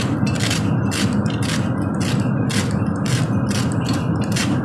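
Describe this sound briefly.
Small knife scraping the ridged skin off bitter gourds.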